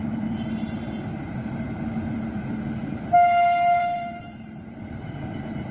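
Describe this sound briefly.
WAP-5 electric locomotive giving a steady electric hum.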